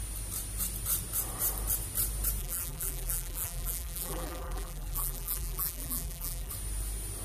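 Merkur 39C slant-bar safety razor with a Gillette 7 O'clock Super Platinum blade cutting lathered stubble: faint, dry scraping strokes in quick succession, about three to four a second, pausing briefly a little past the middle.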